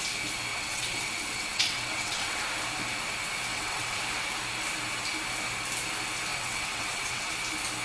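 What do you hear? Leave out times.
Shower water running steadily in a tiled shower stall.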